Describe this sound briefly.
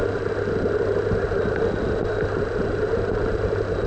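Steady electric hum and rumble of a water pump, heard through an underwater camera.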